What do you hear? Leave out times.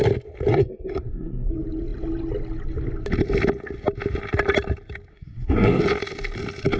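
Rock and gravel scraped and knocked while digging into riverside bedrock to test it for gold, with river water running.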